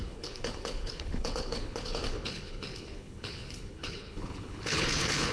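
Footsteps crunching over rubble and broken brick, a run of irregular clicks and taps, with a louder rough crunching rustle starting about four and a half seconds in.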